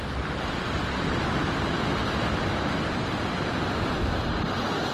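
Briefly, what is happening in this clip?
Steady wash of ocean surf on a rocky shore, with wind noise over the microphone.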